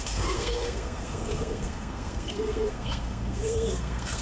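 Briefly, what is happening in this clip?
A pigeon cooing.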